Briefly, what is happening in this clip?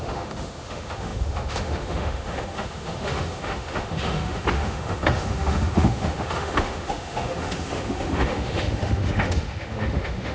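Small saddle-tank steam locomotive (Agecroft No.3) running slowly past, hauling a brake van.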